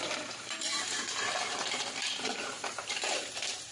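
Green mussels in their shells being stirred in a metal wok with a metal ladle: shells and ladle clattering irregularly against each other and the pan over a steady sizzle.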